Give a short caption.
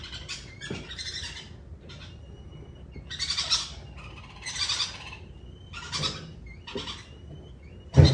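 Monkey calls.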